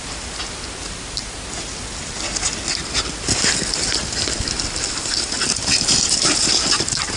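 Light patter and rustling of steps on a grass lawn, a scatter of short sharp clicks that grows busier from about three seconds in and is thickest around six to seven seconds.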